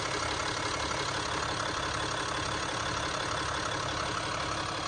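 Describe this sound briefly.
A Ram 5500's Cummins 6.7-litre turbo-diesel inline-six idling steadily with an even low pulse.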